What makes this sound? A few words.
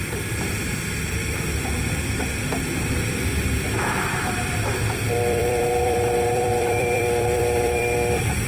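welding positioner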